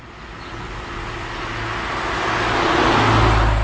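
Road traffic: a vehicle's engine and tyres grow steadily louder over a few seconds as it approaches, then begin to fade near the end.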